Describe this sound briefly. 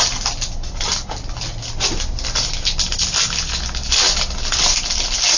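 Foil wrapper of a Topps Museum Collection trading-card pack crinkling and tearing as it is opened by hand, in a run of irregular sharp rustles.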